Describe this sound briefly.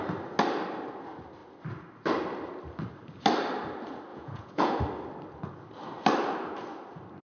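Tennis ball being hit by rackets and bouncing on the court during rallies.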